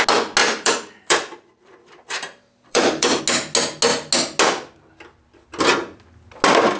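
Hammer blows driving a chisel between spot-welded sheet-steel body panels to break the drilled-out spot welds loose: a quick run of sharp metal strikes, a pause of about a second and a half, a second longer run, then a few single strikes near the end.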